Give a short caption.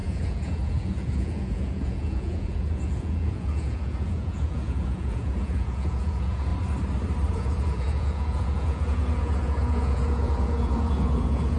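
Loaded grain hopper cars of a freight train rolling past, steel wheels running on the rail.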